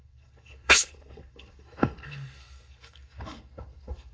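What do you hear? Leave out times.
Shetland sheepdog puppy giving short, high-pitched yaps, about four of them spread apart, with scattered knocks and bumps in between.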